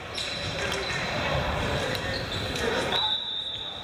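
Players' voices talking and calling out in a large echoing gymnasium, with a few balls bouncing on the hardwood floor. The voices thin out a little after about three seconds.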